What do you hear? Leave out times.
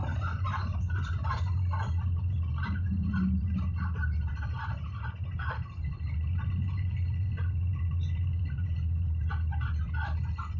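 Steady low rumble of a city bus's engine and road noise, heard from inside the passenger cabin as it drives.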